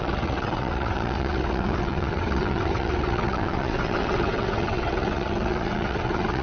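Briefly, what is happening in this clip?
John Deere 5210 tractor's three-cylinder diesel engine running steadily as the tractor is driven slowly.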